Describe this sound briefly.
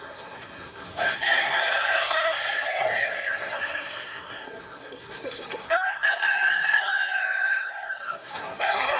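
A flock of Australorp chickens clucking and calling, with several long drawn-out calls of a rooster crowing.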